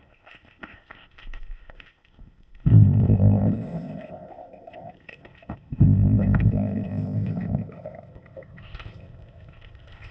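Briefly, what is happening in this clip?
Underwater sound of a diver's breathing regulator.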